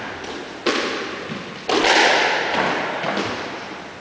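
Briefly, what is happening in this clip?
Squash rally.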